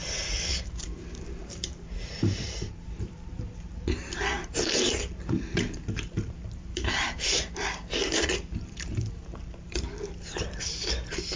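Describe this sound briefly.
Close-miked chewing and crunching of a person eating by hand, with many short sharp mouth clicks and bites over a steady background hum.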